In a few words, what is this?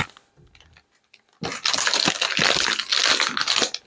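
plastic bag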